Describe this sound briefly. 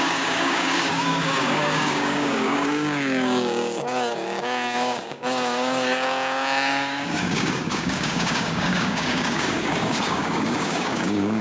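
Rally cars racing up a hill-climb stage at full throttle. The engine pitch climbs through each gear and drops sharply at the upshifts.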